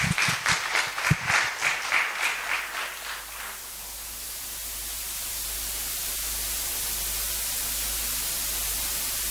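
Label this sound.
applause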